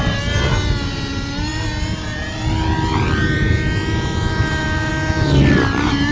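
Nitro-powered 50-size radio-controlled helicopter flying aerobatics. Its glow engine and rotors whine steadily in several tones. The pitch rises and falls as it manoeuvres and swoops as it passes close, loudest shortly before the end.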